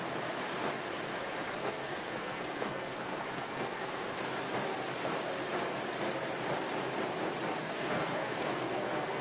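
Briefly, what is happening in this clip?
A column of tracked armoured vehicles driving past: a loud, steady din of engines and running steel tracks.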